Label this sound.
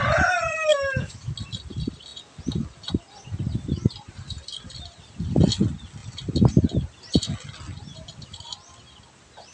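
rooster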